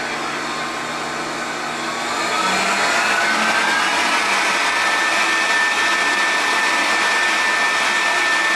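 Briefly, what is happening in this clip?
Electric fan blowing air up a tube, running with a steady whine whose speed is varied.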